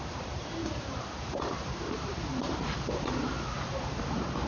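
Tennis balls being struck by rackets and bouncing on an outdoor court: several sharp, short pops about a second apart, the loudest near the middle.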